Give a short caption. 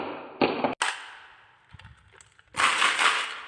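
Marbles rolling and clattering down a carved wooden wave track and dropping into a plastic toy dump truck, with many sharp clicks over a rolling rumble.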